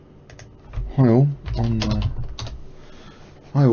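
Computer keyboard keys clicking a few times, with a man's voice speaking briefly in the middle, words unclear.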